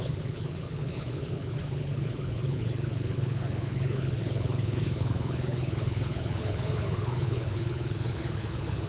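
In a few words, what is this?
vehicle engine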